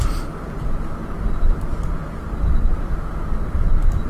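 A single sharp click just after the start, then an uneven low rumble with a faint steady hum underneath: room and desk noise with no speech.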